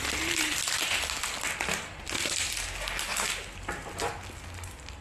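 Plastic and paper parcel wrapping crinkling and rustling as it is pulled and worked open by hand. The rustling comes in irregular bursts and thins out near the end.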